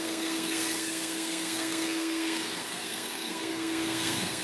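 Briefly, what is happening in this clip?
Carpet-cleaning extraction wand drawn in strokes over wet carpet, its vacuum hissing as it sucks the rinse water and dirt back out, the noise swelling and easing with each pass. A steady hum runs under it and breaks off now and then.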